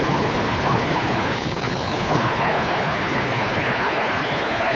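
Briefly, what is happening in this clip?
A large audience applauding steadily, heard on an old archival recording.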